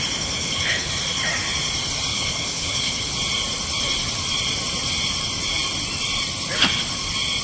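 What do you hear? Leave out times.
Tropical forest insect chorus.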